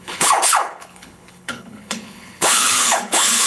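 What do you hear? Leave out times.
Clicks of handling and two short falling whines.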